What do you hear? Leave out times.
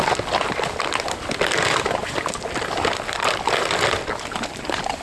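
A pack of Siberian huskies crowding round at feeding time.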